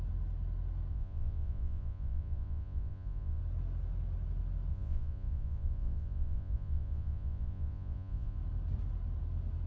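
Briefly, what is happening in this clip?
Steady low rumble of a Wright StreetDeck double-decker bus under way, its engine and running gear heard from inside on the upper deck, with a few faint rattles.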